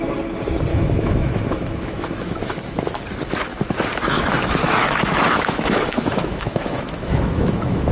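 A quick, irregular run of sharp clicks and taps, building up about two and a half seconds in, loudest in the middle and thinning out near the end.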